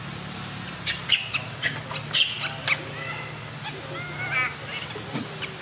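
Long-tailed macaques: a run of sharp clicks and rustles in the first half, then a short warbling call about four and a half seconds in, over a steady low hum.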